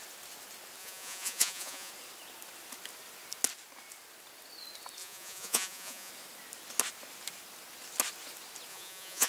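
Knife blade cutting into a barked wooden stick in short carving strokes, each a crisp snick, about six clear strokes spaced one to two seconds apart with a few lighter cuts between.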